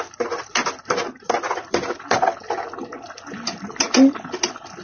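A pot of vegetables bubbling in liquid on the stove, with irregular sharp clicks and knocks as a hand works in the pot.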